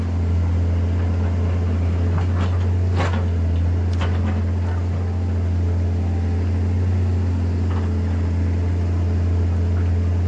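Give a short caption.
Caterpillar 320CL excavator's 3306 inline-six diesel running steadily at working speed under load, with a few short knocks over it.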